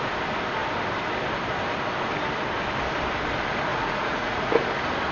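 Steady street ambience, an even hiss of traffic noise, with one short click about four and a half seconds in.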